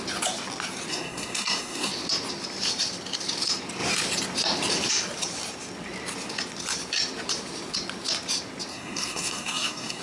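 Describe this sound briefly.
PTFE plumbing tape being pulled off its roll and wound onto the threaded tail of a chrome radiator valve: quiet, irregular crackles and small clicks of the tape and the metal fitting being handled.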